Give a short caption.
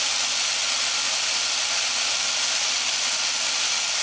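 Electric car polisher running unloaded at speed 5, spinning a wet foam buffing pad so that centrifugal force flings the water out, a loud steady whir.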